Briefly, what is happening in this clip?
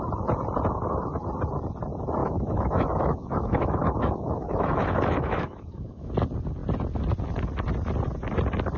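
Loud wind buffeting a phone's microphone, gusting and fluttering.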